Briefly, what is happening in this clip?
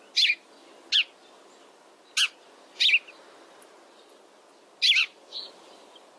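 House sparrow chirping.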